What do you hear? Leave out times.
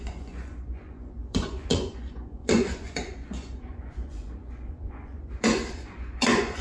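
Metal spoon scraping and clinking against the Instant Pot's stainless steel inner pot and a glass bowl as cooked rice-a-roni is scooped out.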